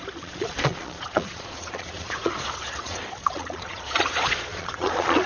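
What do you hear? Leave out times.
A canoe being paddled.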